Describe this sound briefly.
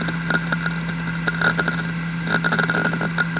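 Maxtor Atlas 10K V 300GB hard drive running at 10,000 rpm, with a steady hum.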